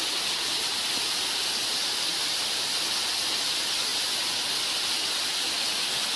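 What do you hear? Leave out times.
Small waterfall pouring over a stone ledge and splashing down a bed of rocks: a steady rush of water.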